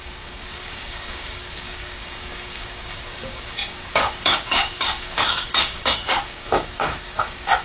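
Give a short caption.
Cauliflower fritters frying in oil in a skillet with a steady sizzle, while a metal spoon clinks and scrapes in a stainless steel mixing bowl of batter.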